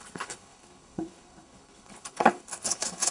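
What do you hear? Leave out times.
Hatchet blade scraping and prying crumbling old plywood off a wooden wardrobe panel.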